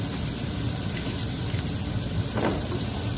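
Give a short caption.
Beancurd-skin rolls deep-frying in a saucepan of hot oil, sizzling with dense crackling.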